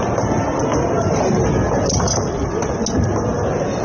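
Empty concert hall after a performance: steady room noise and hiss, with scattered light clicks and knocks and faint, indistinct voices.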